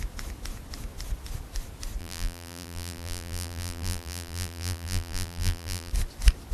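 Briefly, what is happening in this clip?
Close-up rubbing and brushing against the microphone, a dense run of tiny crackles and clicks with an occasional louder tap.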